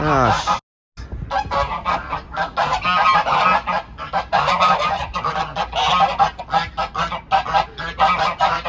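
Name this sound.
goose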